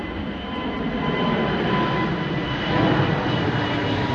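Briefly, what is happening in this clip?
Airbus A330-900neo's Rolls-Royce Trent 7000 turbofans at takeoff climb power, the jet passing low overhead.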